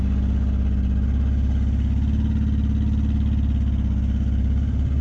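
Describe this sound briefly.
2003 Ford Focus engine held at steady revs while the stuck car spins a wheel in loose dirt on a slope without moving.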